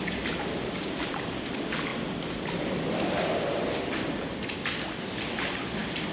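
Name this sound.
hurricane wind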